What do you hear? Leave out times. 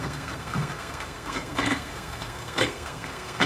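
Steady rain-like hiss.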